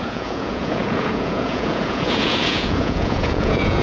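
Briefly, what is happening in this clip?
Steady rushing of wind on the microphone.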